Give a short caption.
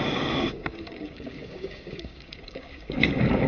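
Underwater water noise heard by a diver's camera.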